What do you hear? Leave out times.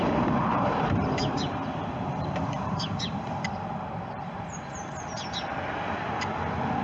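Small birds chirping in short, high calls, several in quick runs.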